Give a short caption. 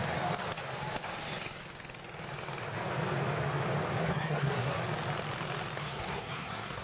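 Engines of pre-1910 board-track racing motorcycles running as the bikes circle a dirt track.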